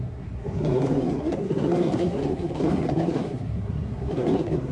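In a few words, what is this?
trolley wheels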